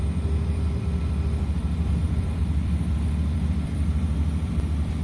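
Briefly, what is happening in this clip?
Inside the passenger car of a moving diesel regional train: a steady, loud low engine drone with the rumble of the running train.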